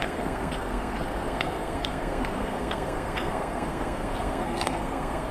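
Eating sounds of rice and curry being eaten by hand: scattered small clicks and smacks of chewing and of fingers working rice on brass plates, a few each second, over a steady hiss.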